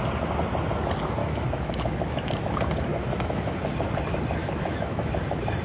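A motor engine running steadily, a low drone with an even chugging beat several times a second, with wind on the microphone.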